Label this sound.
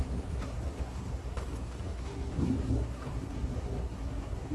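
thunderstorm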